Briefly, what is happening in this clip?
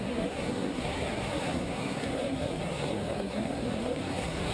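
Honda 450 dirt bike's single-cylinder four-stroke engine running hard off-road, its pitch rising and falling with the throttle.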